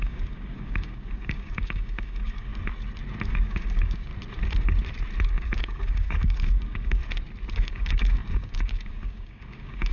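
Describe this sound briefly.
Mountain bike riding fast down a rough dirt track with loose stones: wind buffeting the microphone, with the rattle and sharp knocks of the bike over the bumps.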